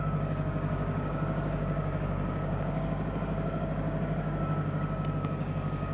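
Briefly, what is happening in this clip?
Lamborghini farm tractor's diesel engine running steadily under load as it drives along a muddy forest track pulling a trailer of logs.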